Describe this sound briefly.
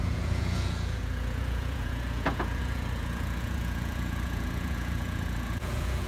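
Steady low engine hum.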